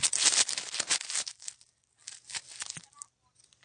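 Close rustling and crackling handling noise right against the microphone, loudest in the first second and a half, then a few softer scrapes.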